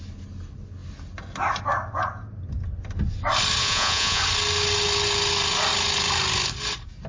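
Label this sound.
dog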